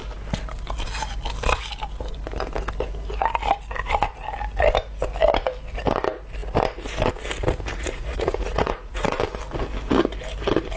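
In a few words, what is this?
ice chewing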